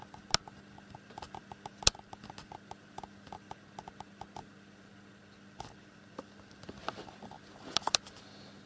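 Cats tussling inside a wire cage: a run of light taps and scratches from paws and claws on the cage floor and bars, with a few sharp clicks, over a faint steady hum.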